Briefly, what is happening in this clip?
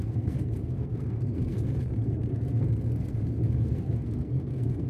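A car driving, heard from inside the cabin: a steady low rumble of engine and tyre noise on rough, patched asphalt.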